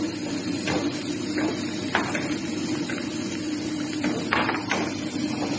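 Wooden spoon stirring and scraping dry shrimp, garlic and spices in a pot, a few short scrapes at irregular moments over a steady low hum.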